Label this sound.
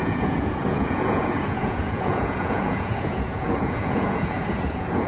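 train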